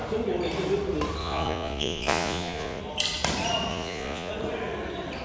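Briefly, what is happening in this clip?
Badminton rally in a large gym hall.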